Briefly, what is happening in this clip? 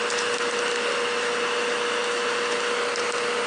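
A steady mechanical hum with one constant tone runs throughout. Over it come scattered small clicks and taps as an adjustable wrench and fingers work the switch's mounting nut on the fan's plastic motor housing.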